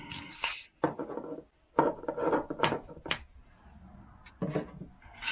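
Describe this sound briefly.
Scattered clicks, knocks and rubbing as small glass and plastic bottles are handled at a sink, with a few short hissy rushes between them.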